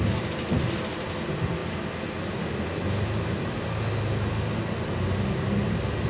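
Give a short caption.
Cabin running noise of a Solaris Urbino 18 articulated city bus on the move: a steady low drivetrain hum mixed with road noise.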